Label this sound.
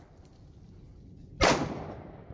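pistol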